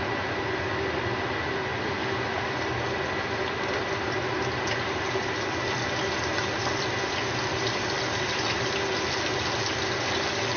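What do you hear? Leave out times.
Flour-coated round scad deep-frying in a pot of hot oil, a steady sizzle over a steady hum.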